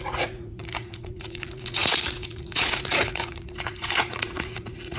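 A Battle Pack 3 booster pack's foil wrapper crinkled and torn open by hand: an irregular run of crinkles and tearing crackles, loudest about two, three and four seconds in.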